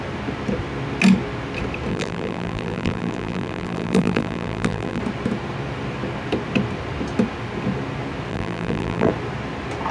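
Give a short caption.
Light, irregular clicks and ticks of wire strippers and stiff copper house wire being worked at a wall receptacle.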